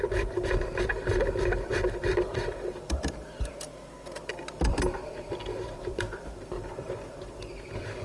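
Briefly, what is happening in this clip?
Thin bamboo strips rubbing and clicking as they are wound tightly by hand into a coil, building up the bamboo base of a piece of Burmese lacquerware. A rapid, dense patter of small clicks and scrapes, with a few sharper knocks.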